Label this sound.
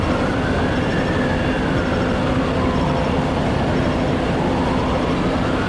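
siren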